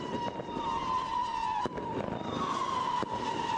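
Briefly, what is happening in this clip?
Many fireworks going off together: continual crackling and bangs.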